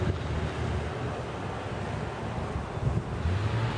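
Wind blowing across the camera's microphone: a steady rushing noise with an uneven low rumble.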